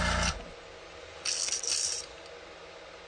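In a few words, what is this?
airbrush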